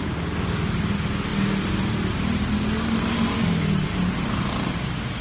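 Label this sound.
road traffic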